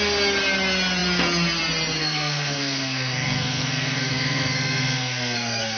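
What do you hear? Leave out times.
Brushed washing-machine motor spinning under a TDA1085C phase-control speed board.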